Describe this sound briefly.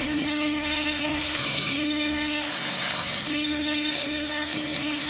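CNC router spindle running at speed while its bit routes grooves into a wooden door panel: a steady, loud whine with the hiss of the bit cutting.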